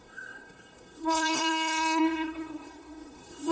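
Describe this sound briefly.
Horn of an Indian Railways WAG-9HC electric locomotive.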